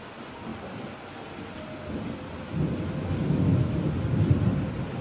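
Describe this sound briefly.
Heavy rain falling steadily.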